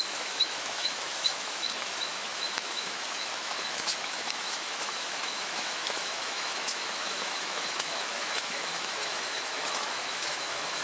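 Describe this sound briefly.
Steady hiss of rain in a forest, with the scuff of footsteps on a wet trail.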